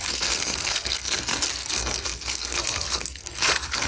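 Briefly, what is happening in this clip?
Thin disposable plastic gloves and parchment paper crinkling and rustling as hands roll and press cookie dough flat.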